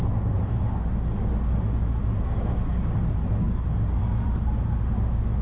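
Steady low running noise of a JR West rapid train, heard from inside the carriage as it travels along the line, wheels on rail.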